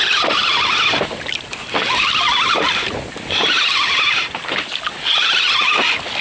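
Fishing reel cranked in repeated bouts of about a second each, about every one and a half seconds, reeling in a small hooked fish.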